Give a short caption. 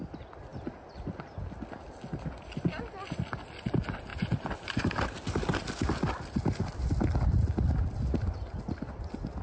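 Hoofbeats of a ridden horse on a dirt and grass track, as a run of quick strikes.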